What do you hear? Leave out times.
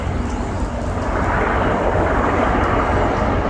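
Several helicopters circling overhead, their rotor and engine drone heard at a distance.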